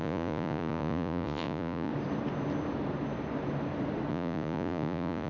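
Steady low hum of an idling engine, with a single sharp click about one and a half seconds in.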